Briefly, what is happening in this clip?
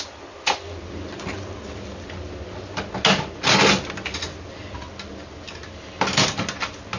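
Plastic and metal parts inside an opened-up HP LaserJet Pro M278–M283 series laser printer being handled by hand.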